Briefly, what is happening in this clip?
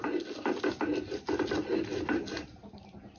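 Stone hand roller (metlapil) scraped back and forth over a volcanic-stone metate, grinding chipotle chiles into paste. The gritty scraping comes in four bouts with short pauses between them.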